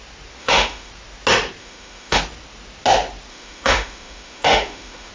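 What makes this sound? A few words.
tapping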